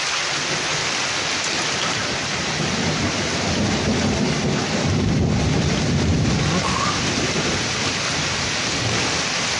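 A roll of thunder over steady rain. The thunder swells about two and a half seconds in, is loudest around the middle and dies away a few seconds later.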